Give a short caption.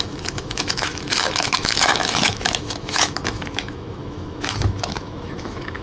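A Panini Prizm football card pack's wrapper being torn open and crinkled by hand in irregular rips and crackles.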